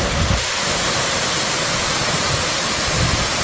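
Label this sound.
waterfall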